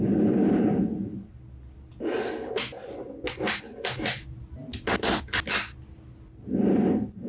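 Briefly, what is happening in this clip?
Small magnetic balls snapping together in sharp clicks, in quick groups of two to four.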